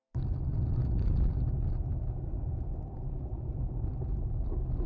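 Steady low rumble of a moving car's engine and tyres on the road, heard from inside the cabin, starting abruptly a moment in.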